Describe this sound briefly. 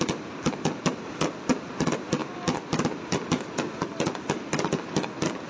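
Aerial fireworks display.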